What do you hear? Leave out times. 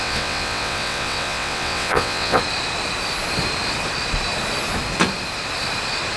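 Steady high-pitched insect chorus of a summer forest, pulsing slightly, with a few sharp clicks and knocks scattered through it.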